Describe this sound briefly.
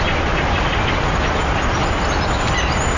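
Songbirds singing faintly in a spring forest: scattered high chirps and whistled phrases with short, rapid trills, over a steady faint background hiss.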